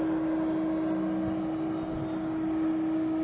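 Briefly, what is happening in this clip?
CNC router spindle running with a steady whine as its bit routes the rounded outline of a glued-up hardwood cutting board.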